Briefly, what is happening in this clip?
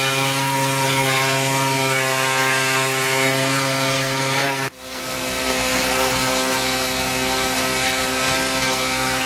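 Handheld air-powered cutoff saw trimming the brittle plastic flange at the back of a grille.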